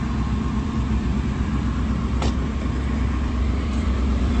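Pickup truck engine idling steadily, a low rumble.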